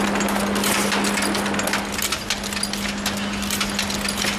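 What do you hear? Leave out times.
Automatic chain-making machine running: a quick, irregular clatter of clicks over a steady hum.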